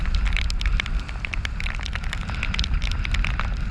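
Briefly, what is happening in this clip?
Rain and spray pattering on a deck-mounted camera's housing, over wind rumbling on the microphone and water rushing along the hull of a Class 40 racing sailboat sailing hard in a storm.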